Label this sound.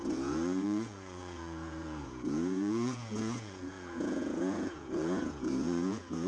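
motorcycle engine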